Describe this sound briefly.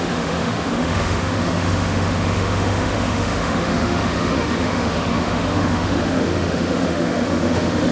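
A JCB backhoe loader's diesel engine runs steadily while the backhoe arm digs.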